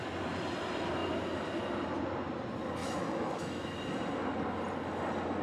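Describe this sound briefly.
Amtrak P42DC diesel locomotive and its train of bilevel passenger cars rolling past, the wheels squealing on and off in thin high tones.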